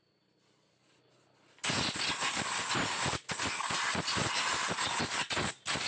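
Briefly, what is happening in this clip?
Small metal clicks as springs are hooked onto the shoes of a scooter's CVT centrifugal clutch with pliers.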